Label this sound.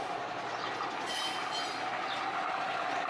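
machine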